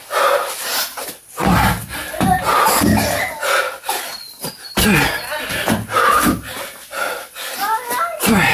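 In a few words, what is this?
coughing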